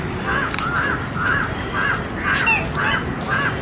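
Black swan calling: a steady series of short calls that rise and fall in pitch, about two a second.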